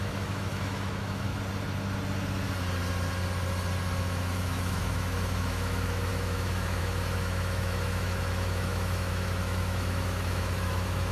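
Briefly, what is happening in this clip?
Diesel engines of a Komatsu hydraulic excavator and a tractor running steadily, with a strong low hum whose note shifts a few times as the excavator's bucket pushes the tractor's trailer through the mud.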